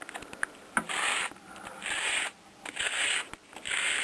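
Hand sanding: the edge of a five-ply wooden fingerboard blank is pushed back and forth along a sheet of sandpaper laid flat, in three strokes about a second apart, to bring the blank down to width. A few light handling clicks come in the first second.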